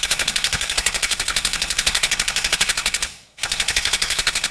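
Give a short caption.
Powered hydraulic pump of a shop press, chattering rapidly as the ram forces a seized mower spindle shaft down out of its housing.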